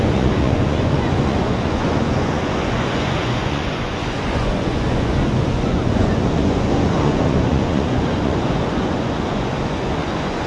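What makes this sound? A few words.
wind and surf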